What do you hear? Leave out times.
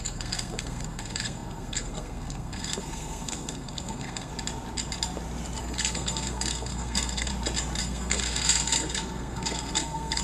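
Mousetrap car with paper-plate drive wheels rolling across a tile floor: a busy, irregular clicking and rattling from its axles and wheels, over a steady low hum.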